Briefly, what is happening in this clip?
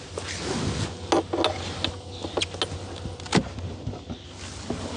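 Wooden beehive parts being handled.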